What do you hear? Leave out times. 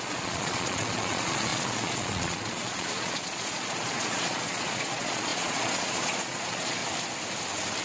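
Heavy tropical downpour falling hard on a corrugated roof and into a flooded yard: a dense, steady rush of rain.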